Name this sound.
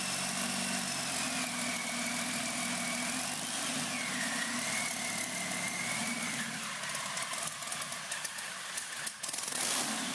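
aircraft engine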